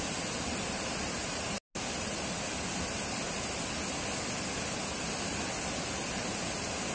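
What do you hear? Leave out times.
River rapids: white water rushing steadily over and around rocks, loud and even.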